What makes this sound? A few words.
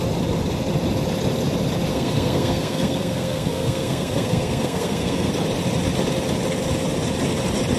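combine harvester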